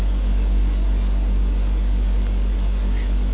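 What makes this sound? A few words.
hum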